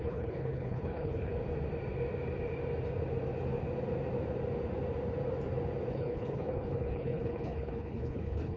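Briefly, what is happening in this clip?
Yokohama Minatomirai Railway Y500 series electric train running through a tunnel, heard inside the passenger car.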